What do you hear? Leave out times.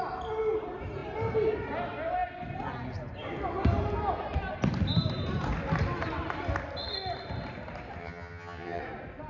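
Basketball bouncing on a hardwood gym floor, with the voices of players and spectators echoing in the hall.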